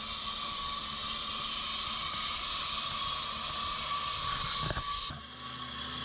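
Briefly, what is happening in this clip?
Core Cut CC6566 walk-behind concrete saw running steadily as its water-fed diamond blade cuts asphalt.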